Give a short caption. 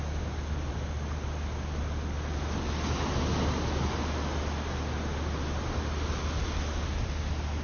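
Ocean surf washing on the beach.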